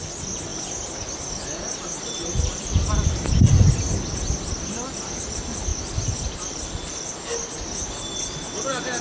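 Insects chirping in a steady, high, rapidly pulsing drone. A brief low thump comes about three seconds in.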